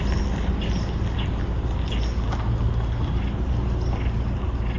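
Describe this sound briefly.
Forest birds giving short, scattered chirps over a steady low rumble, with irregular light taps and clicks.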